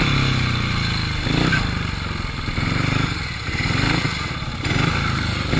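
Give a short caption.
Speedway motorcycle's single-cylinder methanol engine running hard.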